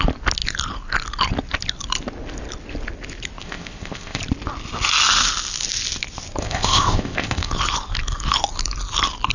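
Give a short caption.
Close-miked bites and chewing of yugwa, Korean fried glutinous-rice cookies coated in puffed rice: dense crisp crunching and crackling.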